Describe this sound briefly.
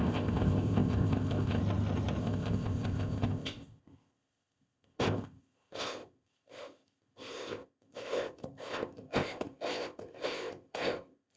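Electric meat grinder's motor running steadily with a low, evenly pulsing hum as cake is forced through the cutting plate.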